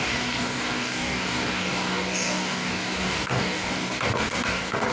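Hand tools clattering on a stainless steel workbench: one sharp metallic knock about three and a half seconds in, then a quick run of clicks near the end, over a steady background hum.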